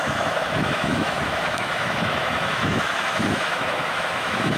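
John Deere 6R 215 tractor engine running steadily under load while pulling a plough through the soil, with wind buffeting the microphone in low, irregular gusts.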